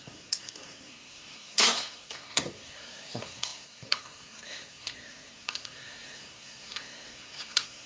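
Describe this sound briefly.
Screwdriver scraping and picking inside a cast aluminium motor end bell, digging out the oil-impregnated felt around the bearing, with light metal clinks and taps of the tool against the casting. Irregular.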